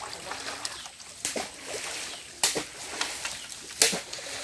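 Creek water splashing as people wade through it, with three sharp splashes about a second and a half, two and a half and four seconds in, and faint distant voices underneath.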